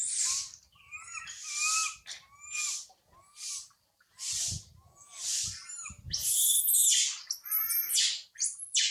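Young macaque crying: a steady run of short, high, squeaky cries, about one every two-thirds of a second, breaking into louder, longer screams that fall in pitch a little past the middle, then settling back into the short cries.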